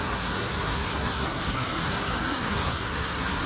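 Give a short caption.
A steady, even rush of falling water, with no change in level.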